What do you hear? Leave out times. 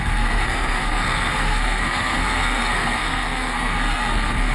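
Wind rushing and buffeting over a helmet-mounted camera's microphone, with tyre noise on tarmac, from a downhill mountain bike descending a paved road at speed.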